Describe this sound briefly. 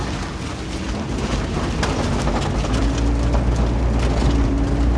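Inside the cab of a 2020 Kia 4x4 driving on a rough gravel dirt road: steady engine and drivetrain hum with the rumble of tyres over gravel and rocks.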